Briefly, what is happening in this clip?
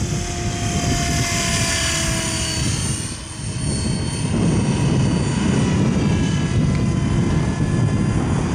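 Outrage Fusion 50 radio-controlled helicopter in flight.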